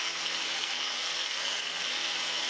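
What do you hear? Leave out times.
Single-engine Cessna's piston engine and propeller droning steadily at climb power, heard inside the cockpit.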